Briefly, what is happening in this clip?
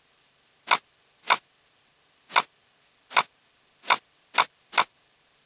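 Computer mouse button clicking: about a dozen sharp single clicks at uneven intervals, some in quick pairs, against near silence.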